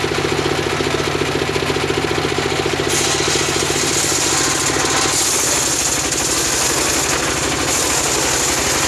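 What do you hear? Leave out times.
Homemade engine-driven circular saw running steadily while its blade rips lengthwise through a log of very hard wood.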